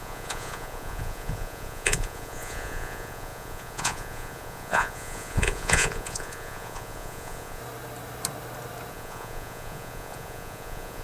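Irregular small clicks and taps of hand tools and wire being handled at the workbench, the loudest cluster around four and a half to six seconds in, over a steady low hum and hiss.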